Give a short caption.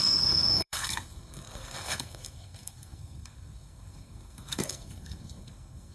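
Machete chopping at a thin green sapling stem.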